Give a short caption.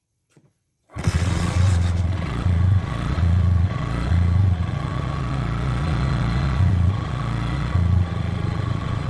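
Honda Eterno scooter's four-stroke engine running after a short silence.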